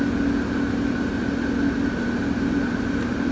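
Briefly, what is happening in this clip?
Steady background hum: room noise with a constant low tone and a fainter higher one, and no clear sound from the mask being peeled.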